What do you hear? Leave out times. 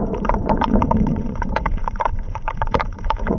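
Underwater sound picked up by a camera in a waterproof housing while a spearfisher swims with a speargun: a muffled rush of water with scattered knocks and clicks.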